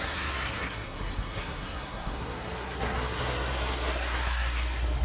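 Heavy vehicle (truck or bus) coming along a slushy road: a steady engine rumble with tyre hiss that grows louder over the last few seconds.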